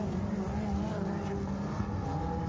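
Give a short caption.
A field of USAC midget race cars running laps together, their four-cylinder engines a loud, continuous drone whose pitch rises and falls as the pack circles the track.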